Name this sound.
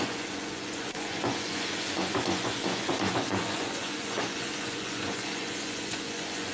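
stirring food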